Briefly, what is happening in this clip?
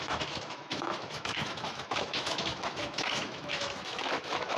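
Cats crunching dry kibble, a dense run of quick small clicks and crackles.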